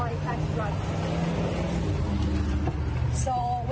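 Steady low rumble of a horse-drawn buggy rolling along a paved road, heard from inside the carriage, with brief voices near the start and end.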